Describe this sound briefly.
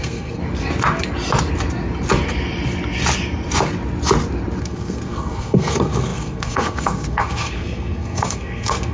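Kitchen knife chopping red onion on a wooden cutting board.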